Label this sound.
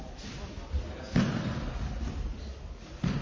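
karate sparring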